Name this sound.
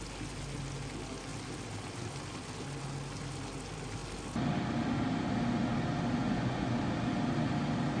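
frying pan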